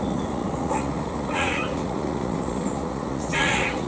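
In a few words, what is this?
squirrel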